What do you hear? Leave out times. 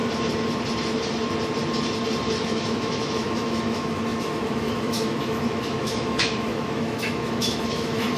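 Steady mechanical hum, like a motor or fan running, with a few sharp clicks and knocks scattered through it.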